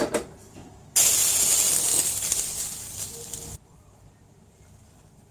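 A couple of quick metal clinks from the stainless-steel plate and pot lid, then a loud steady hiss lasting about two and a half seconds that eases slightly and cuts off suddenly: steam escaping from the dum biryani pot as it is opened.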